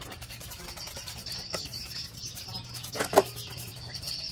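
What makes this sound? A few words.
water spray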